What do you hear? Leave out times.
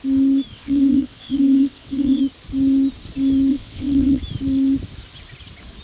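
Buttonquail's low booming call.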